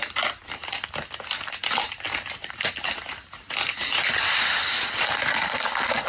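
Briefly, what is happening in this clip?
Plastic poly mailer bag being torn open and crumpled by hand, with irregular crackling rips and crinkles.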